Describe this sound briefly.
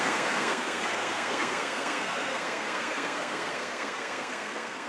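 Rocky mountain trout stream rushing and splashing over stones in a steady rush of water.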